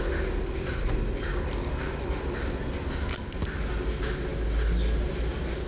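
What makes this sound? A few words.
crayon writing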